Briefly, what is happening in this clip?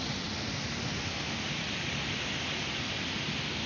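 Small monsoon waterfall rushing steadily over rocks into a shallow stream.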